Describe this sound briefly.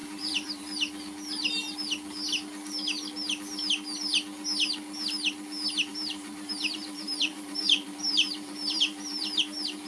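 Domestic chicks peeping.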